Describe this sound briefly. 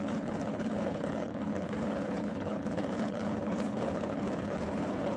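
Fireworks closing barrage: many shells bursting at once, merging into one continuous loud rumble with crackle running through it.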